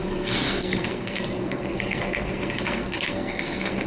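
A person chewing a mouthful of noodles, faint, with a few small wet clicks and smacks.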